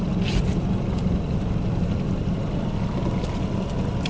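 Boat motor running steadily at trolling speed, a constant low hum under wind noise, with a few faint ticks.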